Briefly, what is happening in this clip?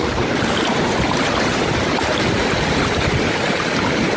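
Small waves lapping and washing over shallow water at the shore, with wind on the microphone.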